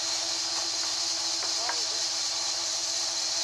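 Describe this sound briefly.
Large sawmill band saw running steadily through a rain tree log, a continuous high hiss and whine of the blade in the wood.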